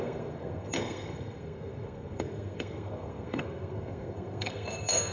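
Sharp metallic clinks and taps of small metal parts being handled: a loud one about half a second in, a few light ticks in between, and a loud ringing clink near the end, over a steady low hum.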